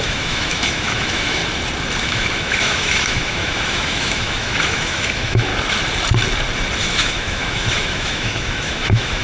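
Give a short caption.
Water splashing and sloshing as people wade along a shallow, rocky cave stream, over a steady rush of water.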